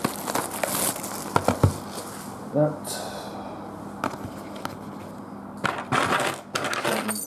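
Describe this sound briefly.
Handling of a shrink-wrapped cardboard trading-card box, with crinkles of the plastic wrap and sharp clicks and knocks as it is moved and set down on a table.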